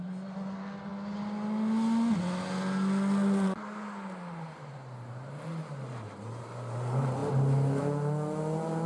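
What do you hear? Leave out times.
Rally cars at speed on a tarmac stage, several in turn: engines revving hard, pitch climbing and dropping with each gear change and braking.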